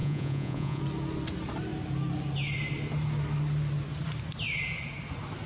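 Three short animal calls, each falling in pitch, about two seconds apart, over a faint low steady hum.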